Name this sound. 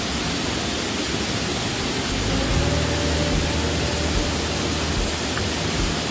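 creek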